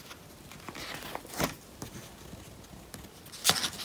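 Pages of a paperback picture book being turned by hand: a soft papery rustle about half a second in, then a louder swish of a page turning near three and a half seconds in.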